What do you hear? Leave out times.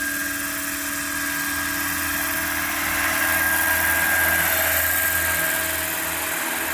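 Radio-controlled scale Bell 429 helicopter with symmetrical-airfoil main rotor blades in slow flight and hover: a steady whine over the drone of the rotor.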